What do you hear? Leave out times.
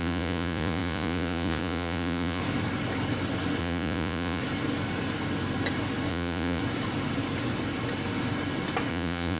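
A steady rushing noise throughout, with a few faint light knocks as a wooden spatula stirs chicken adobo in a stainless steel pot.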